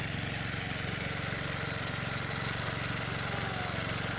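Hand tractor's single-cylinder engine running steadily with a fast, even chugging as it pulls a harrow through flooded rice-paddy mud.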